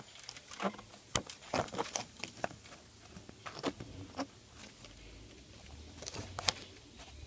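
Scattered faint clicks and taps, irregular and close to the microphone, with a soft low rumble between about four and a half and six and a half seconds in.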